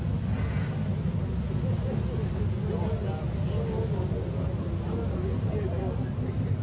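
Grand National sedan race car engines rumbling steadily at low revs as the cars run slowly in a nose-to-tail line-up before the start.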